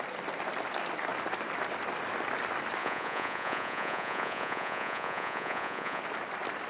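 A large audience applauding: many hands clapping, swelling over the first second or so and then holding steady.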